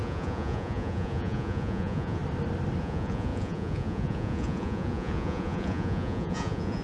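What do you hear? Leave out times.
Low steady rumble of the large ro-ro ferry MV Caledonian Isles under way, with a steady hum from her engines.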